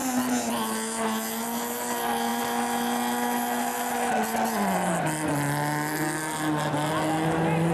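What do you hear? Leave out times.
Small hatchback rally car's engine held at high, steady revs.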